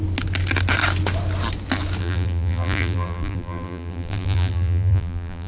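Dry bamboo leaf litter crackling and rustling as freshly cut bamboo shoots are handled and dropped onto it, in many short irregular crackles. A low steady hum runs underneath and stops near the end.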